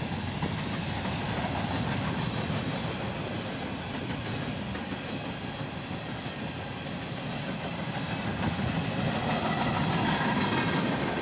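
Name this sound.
freight train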